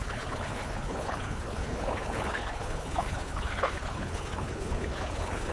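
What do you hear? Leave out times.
Lakeshore water sounds: small waves lapping and splashing faintly at irregular moments over a steady low rumble.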